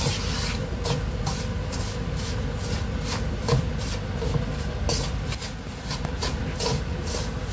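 Wooden spatula scraping and stirring semolina and flour roasting in ghee in a nonstick wok, in a steady run of short strokes about two a second. The mixture is being dry-roasted to a golden brown.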